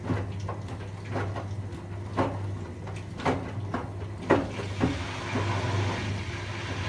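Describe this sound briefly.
Arçelik 8120 PMG front-loading washing machine on its rinse cycle: the drum turning wet laundry over a steady motor hum, with a hissing, water-like swish.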